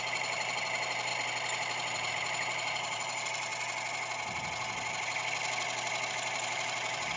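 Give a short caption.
Antique early-1930s Dunlop scroll saw running steadily, its blade stroking up and down, driven by a belt from a separate electric motor while it cuts a strip of wood.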